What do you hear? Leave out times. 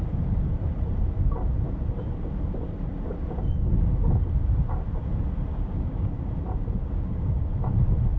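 A vehicle driving: a steady low rumble of engine and tyre noise.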